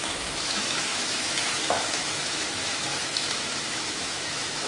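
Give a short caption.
Sliced onions and ginger sizzling in hot coconut oil as they are stirred and sautéed with a wooden spatula. A steady frying hiss, with a few light taps of the spatula against the pan.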